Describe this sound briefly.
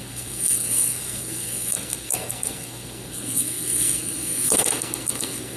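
Plastic knife cutting through kinetic sand.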